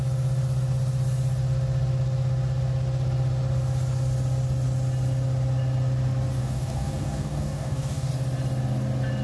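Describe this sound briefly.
EMD GT46 diesel-electric locomotive approaching at the head of a freight train.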